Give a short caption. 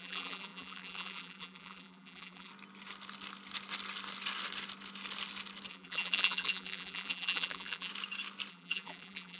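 A clear plastic bag crinkling and rustling as it is handled, with irregular taps and clicks from packaging and foam inserts in a cardboard box.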